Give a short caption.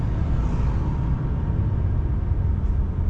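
Car driving on a wet road in the rain.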